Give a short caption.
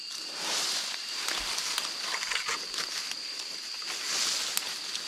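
Leafy tree branches rustling and knocking as they are grabbed and pulled by hand, in irregular swishes and sharp clicks. Underneath, a steady high-pitched insect drone.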